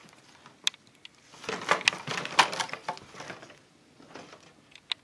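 Scattered knocks and clicks from a child moving about, with a denser cluster of them about two seconds in.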